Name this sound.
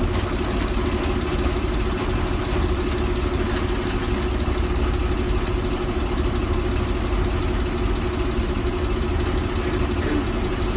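bus engine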